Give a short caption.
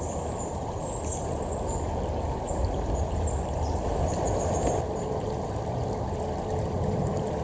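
Shallow creek flowing and rippling over rocks, a steady rush of running water, with faint high-pitched chirps over it.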